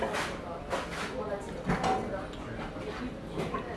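Low room sound with faint voices in the background and a few light clinks of dishes and tableware.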